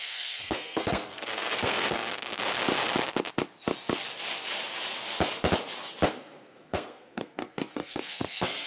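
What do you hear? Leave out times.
A 500 gram firework cake firing a long string of shots: sharp launch reports and bangs with dense crackling between them.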